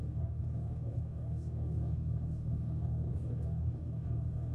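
DR3000-series diesel multiple unit running, heard from inside the passenger car: a steady diesel engine drone over wheel and track rumble.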